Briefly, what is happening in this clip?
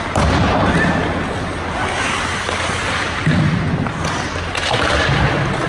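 Ice hockey play: a steady scrape and hiss of skates on ice, broken by sharp knocks of puck, sticks or boards.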